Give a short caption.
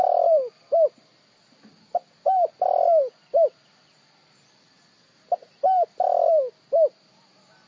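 Spotted dove cooing.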